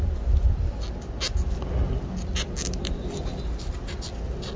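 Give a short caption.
Cotton swab rubbing and scrubbing the face of an AR-15 bolt: a quiet, scratchy rubbing with scattered small clicks from the metal bolt being handled in gloved hands.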